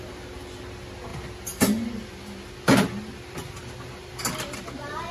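Two sharp knocks about a second apart, each with a short low ring after it, over a faint steady hum; faint voices come in near the end.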